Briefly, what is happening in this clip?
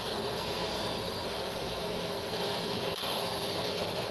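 Large wok of frothing liquid boiling hard over a fire as sweets are cooked in it, giving a steady bubbling hiss.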